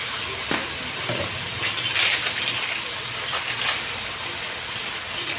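Mackerel tuna in a spiced tomato-chili sauce simmering in a wok after a little water was added: a faint steady sizzle with a few small pops and ticks.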